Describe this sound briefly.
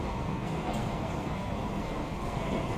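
Kawasaki–CRRC Qingdao Sifang C151A metro train running between stations, heard from inside the carriage: a steady rumble of wheels on rail, with occasional sharp clicks.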